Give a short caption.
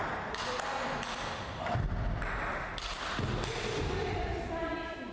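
Table tennis rally: the ball clicking off bats and table in quick succession, over indistinct voices.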